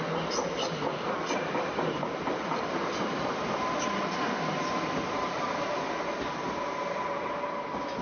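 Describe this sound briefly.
Koleje Małopolskie Impuls EN79 electric multiple unit running past at low speed.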